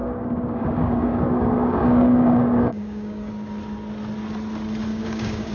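Engine of a Corvette-bodied jet boat running at speed, a steady drone that steps up slightly in pitch about one and a half seconds in. About halfway through, the sound cuts to a different recording of the engine at a slightly lower pitch and level.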